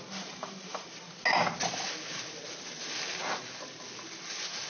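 Gloved hands tossing chopped potato, spinach and onion in a glass bowl: a soft rustling of the vegetables, with one sharp knock a little under one and a half seconds in.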